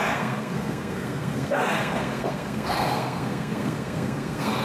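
A man breathing hard, with four forceful breaths about a second or so apart during a set of triceps repetitions, over a steady background hum.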